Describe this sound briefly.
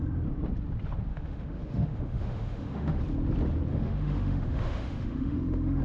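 Wind buffeting the microphone on a fishing boat under way at sea, over the boat's engine running steadily and waves splashing against the hull.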